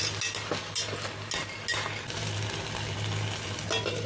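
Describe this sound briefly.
Marinated chicken wings sizzling in the open metal inner pot of a rice cooker while chopsticks stir them, with frequent sharp clicks of the chopsticks against the pot.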